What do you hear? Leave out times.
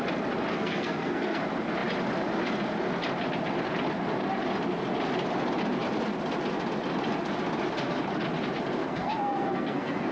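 Kiddie carnival train ride running around its track: a steady rolling noise with many fast, light clicks from the wheels and cars.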